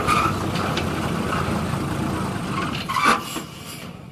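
Engine of an old military-style cargo truck running at idle with a steady low rumble. About three seconds in comes a short, loud burst of hiss, after which the sound is quieter.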